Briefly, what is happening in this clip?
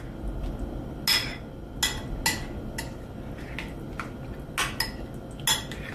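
Metal spoon clinking against a ceramic bowl while stirring and mashing guacamole.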